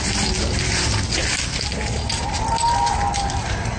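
Outdoor background with a steady low rumble and scattered light clicks and crackles, such as phone handling and steps. A faint held tone comes in for about a second past the middle.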